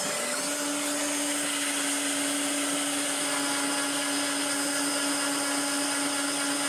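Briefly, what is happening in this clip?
CNC milling machine spindle spinning up.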